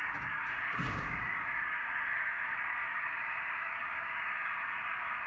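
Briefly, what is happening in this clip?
A steady, loud hiss switches on abruptly as the Airbus A330 door trainer's emergency exit door is opened, the trainer's simulated sound of the escape slide inflating.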